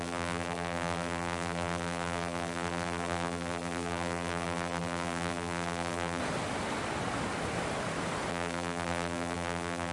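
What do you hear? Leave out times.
Steady, even rushing noise like running water, with no separate sounds standing out.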